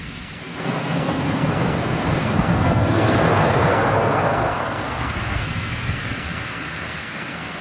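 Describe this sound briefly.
Waves breaking on a shingle beach.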